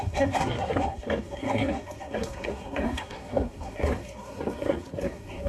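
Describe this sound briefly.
Piglets grunting and squealing in a continuous string of short, irregular calls as they jostle to suckle.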